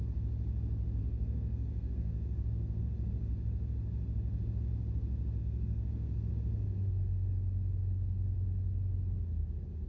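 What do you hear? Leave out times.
Light high-wing aircraft's engine and propeller droning steadily at approach power on final approach, mixed with wind rush.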